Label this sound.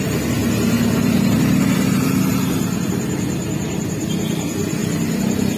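rumble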